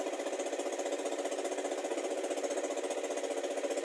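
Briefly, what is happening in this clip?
Small boat's engine running steadily.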